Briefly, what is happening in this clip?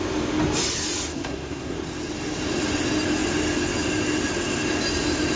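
CNC lathe cutting a 30 mm pitch helical groove with a 5 mm grooving tool in a thread cycle: a steady machine hum.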